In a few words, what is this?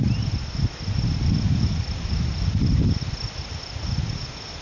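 wind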